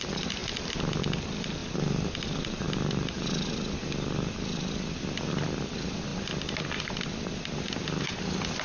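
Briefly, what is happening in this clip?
Domestic cat purring noisily and steadily, a low pulsing rumble.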